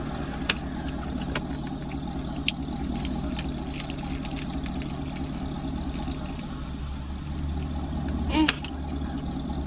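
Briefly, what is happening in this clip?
Steady hum of a car idling, heard from inside the cabin, with the crinkle of a paper taco wrapper and mouth sounds of eating over it.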